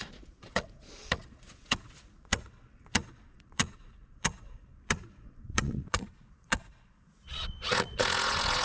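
Repeated sharp taps on a wooden concrete form board and stake, about one or two a second, as the board is set to grade. About seven and a half seconds in, a power drill runs steadily for about a second and a half, fastening the form to its stake.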